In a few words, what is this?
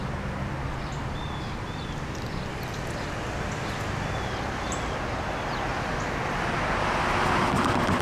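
train horn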